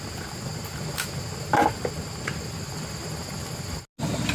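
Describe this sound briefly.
Wooden logs knocking and clattering as firewood is set down and stacked, about eight separate knocks spread through.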